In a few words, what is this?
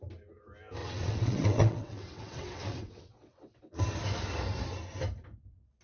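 electric motor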